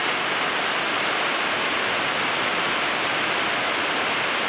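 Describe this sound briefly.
Heavy rain falling steadily: a loud, even hiss with no let-up.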